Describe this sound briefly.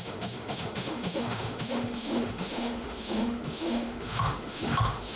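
Kitchen knife cutting an onion on a cutting board.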